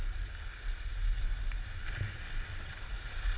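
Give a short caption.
Skis hissing and scraping over packed snow.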